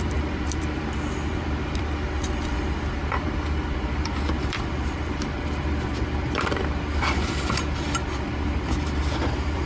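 Small metal knife parts (screws, washers, aluminium handle scale) clicking as they are handled and set down, about five scattered sharp clicks with the loudest a little past the middle, over a steady low hum.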